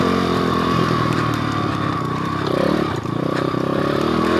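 Pit bike engine revving under throttle as the bike is ridden, its pitch rising and falling with the throttle. It eases off briefly a little past halfway, then climbs again near the end.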